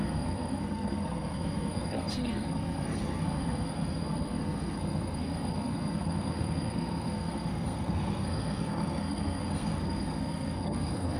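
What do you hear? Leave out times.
Ride noise inside a 1999 MAN NG312 articulated diesel city bus under way.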